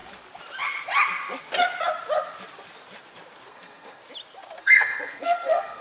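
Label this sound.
dog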